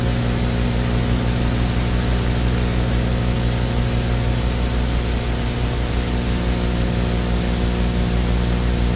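Steady hiss with a low, even hum underneath: the background noise of an old video recording, with no other distinct sound. A louder rushing noise comes in just before the end.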